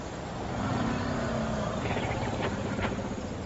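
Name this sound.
animal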